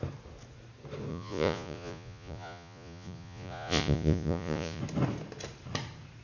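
Kakariki (New Zealand parakeet) chicks giving raspy begging calls while scuffling in the nest's wood shavings. The loudest calls come about four seconds in.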